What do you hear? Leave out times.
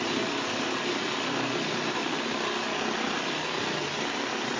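Reciprocating saw cutting through the steel exhaust tailpipe: a few clicks as it is set up.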